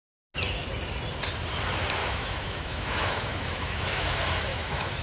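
Insects shrilling in a steady high drone, with a short three-note chirp repeating about every second and a half. The sound begins abruptly about half a second in.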